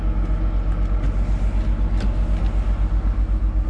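An engine running at a steady idle: a low, even throb of about ten pulses a second with a steady hum above it.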